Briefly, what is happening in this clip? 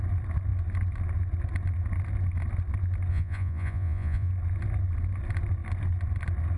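Steady rumble of tyre rolling and wind noise on a camera clamped to a mountain bike's seat post, riding over a gravel and dirt trail, with a constant low hum and frequent small rattles and knocks from the bike.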